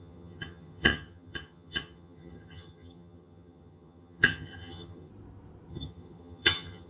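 Metal fork and knife clinking against a ceramic plate while cutting a stuffed pepper: a series of short, sharp clinks at irregular intervals.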